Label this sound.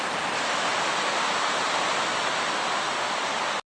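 rain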